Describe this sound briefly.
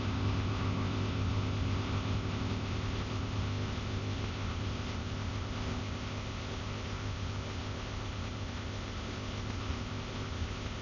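Cessna 150's four-cylinder Continental O-200 engine and propeller droning steadily in cruising flight, heard inside the cockpit. The pitch and level stay constant.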